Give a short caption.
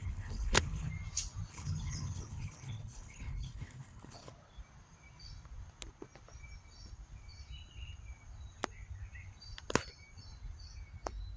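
Outdoor summer ambience.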